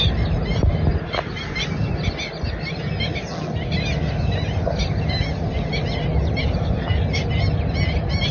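A flock of birds calling, many short, high calls repeated throughout over a low outdoor rumble, with a single dull thump about half a second in.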